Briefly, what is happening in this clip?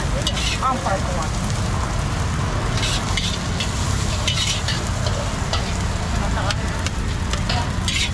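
Metal wok spatula scraping and clanking against a carbon-steel wok as fried rice is scooped out and onto a plate, over a steady low rumble.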